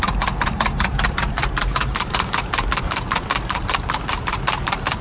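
Horse's hooves striking the road in a fast, even beat, about seven footfalls a second, over the low steady hum of the car pacing alongside.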